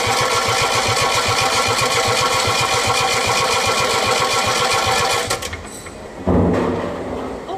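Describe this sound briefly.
Starter motor cranking an Isuzu 3AD1 three-cylinder diesel.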